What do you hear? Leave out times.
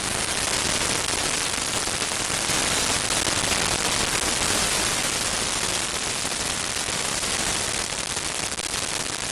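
Loud, continuous crackling static from a faulty onboard camera's sound recording; no clear engine note comes through it.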